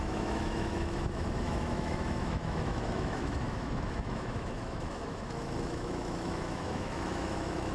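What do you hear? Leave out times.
Onboard sound of a Honda Cadet kart's single-cylinder four-stroke engine at racing speed, its note rising and falling repeatedly as the revs climb on the straights and drop into the corners.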